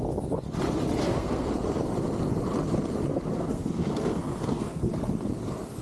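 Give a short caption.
Steady rushing noise of riding a snowboard downhill: board edges scraping over the snow, with wind buffeting the microphone.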